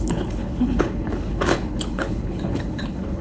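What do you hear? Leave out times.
Close-miked eating: a person chewing and biting shrimp.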